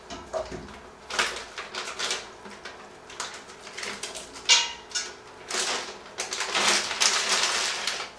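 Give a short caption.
Thin plastic bag crinkling and rustling in irregular bursts as it is handled and opened.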